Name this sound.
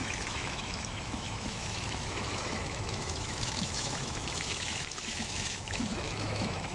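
watering can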